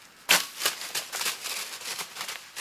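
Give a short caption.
Compound bow shot: a sharp snap as the string is released.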